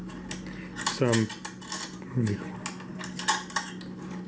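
Metal hooks clinking against stainless steel screw eyes as they are fiddled with by hand: an irregular run of light metallic clicks and rattles.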